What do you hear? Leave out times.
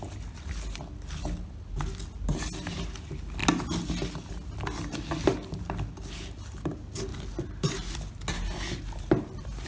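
Wooden spatula stirring raw vegetable strips in a pot: irregular scraping and clicking of the spatula against the pot and the vegetables, with no sizzle.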